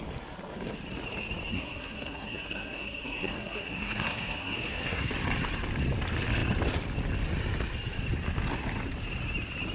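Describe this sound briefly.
Propain Tyee mountain bike riding down a dirt singletrack: tyres rolling over dirt, stones and leaves, with knocks and rattles from the bike, and wind buffeting the microphone.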